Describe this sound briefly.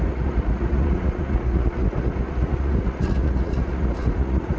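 Engwe Engine Pro electric bike riding on pavement, with wind rushing over the microphone.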